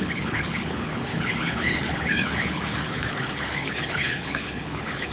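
Hot oil sizzling and bubbling in a large wok as potato and mung bean fritters deep-fry, a steady hiss with short chirping sounds over it.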